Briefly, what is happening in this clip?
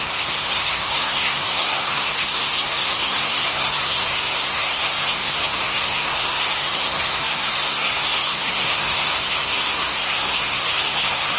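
Recorded steady rain: an even hiss of falling rain with scattered distinct drops, holding at one level throughout.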